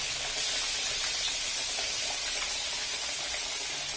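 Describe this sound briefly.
Murukulu deep-frying in hot oil in a kadai: a steady sizzle with small crackles, growing slowly quieter.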